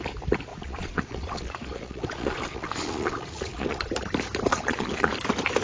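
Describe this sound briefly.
A crowd of koi churning at the pond surface: a steady run of small, irregular splashes and water ticks as the fish break the surface.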